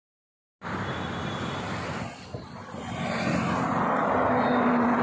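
Road traffic noise starting abruptly about half a second in, with a vehicle approaching on the highway, swelling to its loudest near the end with a steady low engine hum.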